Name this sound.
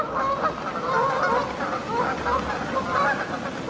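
goose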